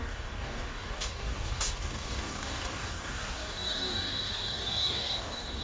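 Large coach bus driving past and pulling away, its diesel engine giving a steady low rumble. Two short sharp clicks come a little over a second in, and a steady high-pitched tone sounds for about two seconds in the second half.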